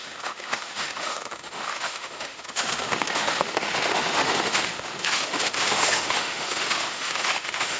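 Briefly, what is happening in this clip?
Boots crunching and loaded toboggans scraping over packed snow as two people haul them uphill: a dense, irregular crunching that goes on without a break.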